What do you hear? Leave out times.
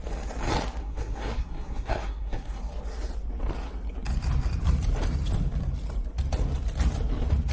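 Shaved ice being bitten and chewed, an irregular string of crisp crunches and crackles.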